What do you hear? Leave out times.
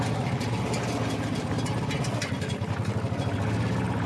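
Motorcycle engine running steadily under load on a rough off-road climb, easing off briefly a couple of times.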